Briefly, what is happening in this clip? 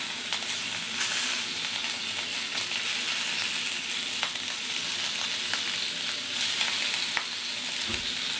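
Bacon sizzling as it fries in a steel cold handle skillet, with now and then a spoon clicking against the pan.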